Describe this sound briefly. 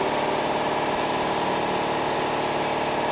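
A motor-driven machine running steadily.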